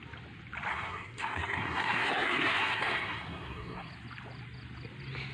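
Water splashing and sloshing in shallow pond water, swelling about a second in, loudest around the middle, then fading.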